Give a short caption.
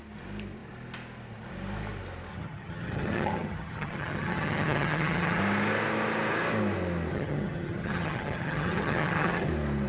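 Mitsubishi cargo truck's diesel engine revved hard again and again, its pitch climbing and falling back many times as the truck labours through deep mud.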